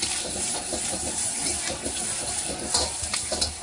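Steam hissing and food sizzling in a hot wok of noodles and greens as liquid is added and stirred, over a steady low rumble from the gas wok burner.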